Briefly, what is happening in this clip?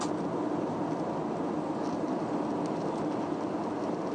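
Steady cabin noise of an airliner in flight: the even rush of engines and airflow.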